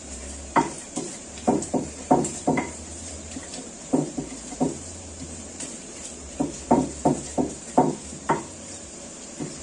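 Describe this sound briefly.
Ulekan pestle knocking and grinding green chillies and tomatoes in a cobek mortar: runs of quick knocks with short pauses between.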